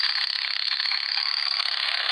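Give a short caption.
A vehicle engine running steadily as it drives along, heard as a harsh, thin buzz with no deep low end.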